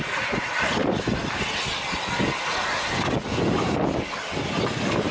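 Small steam tank locomotive working slowly along the platform with a train: irregular exhaust beats over a continuous hiss of steam from its open cylinder drain cocks.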